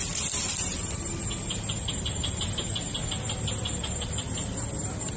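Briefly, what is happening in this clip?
Crickets or other insects droning steadily at a high pitch.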